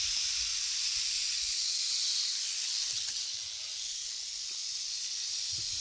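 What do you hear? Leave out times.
Several rattlesnakes rattling at once, a continuous dry high buzz, the defensive warning rattle.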